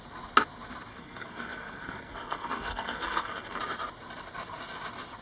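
Graphite pencil scratching on drawing paper as it hatches tone, loudest from about two to four seconds in. A single sharp click comes about half a second in.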